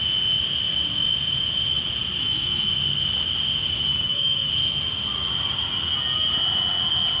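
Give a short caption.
Steady, high-pitched insect chorus: a continuous shrill drone that never breaks.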